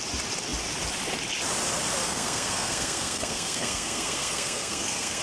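Swimmers in life jackets splashing and kicking through pool water, over a steady rush of water.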